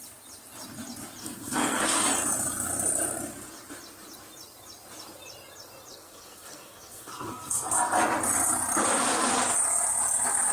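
Water splashing and sloshing around a small wooden boat in two spells, a short one about two seconds in and a longer, louder one from about eight seconds in.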